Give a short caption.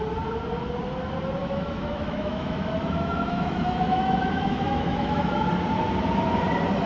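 JR West 281 series electric limited express pulling away from an underground platform.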